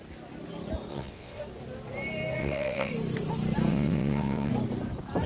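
A motor vehicle engine running close by, building up about two and a half seconds in and fading near the end, over voices and footsteps.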